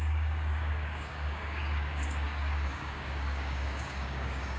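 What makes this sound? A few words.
birds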